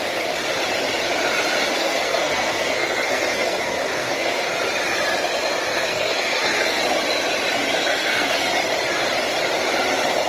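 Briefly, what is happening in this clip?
Electric-hauled intermodal freight train passing close by.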